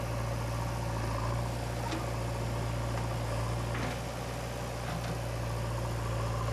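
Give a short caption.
Diesel engines of a JCB 3DX backhoe loader and a farm tractor running steadily, a low even throb, while the backhoe loads soil into the tractor's trolley. A few faint knocks sound here and there.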